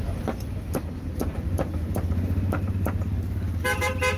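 Steady low rumble of street traffic or an engine, with a run of sharp knocks about two a second, then four quick pulses of a pitched tone near the end.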